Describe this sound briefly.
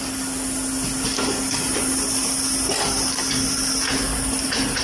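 Ground-coffee pouch packing machine running.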